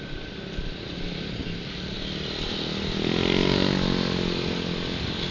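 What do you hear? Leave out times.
Motorcycle engines in street traffic.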